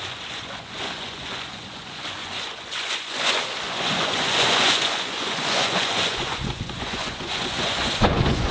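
Sailboat hull moving through the water under sail, its bow wave rushing and splashing along the side. From about seven and a half seconds in, wind buffets the microphone.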